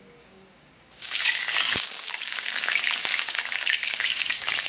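A whole shell-on prawn hitting hot oil in a wok about a second in, the oil starting at once to sizzle and spatter loudly with dense crackling.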